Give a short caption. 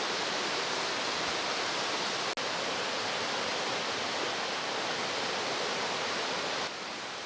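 Loud, steady rush of a fast mountain stream's water over rocks and cascades.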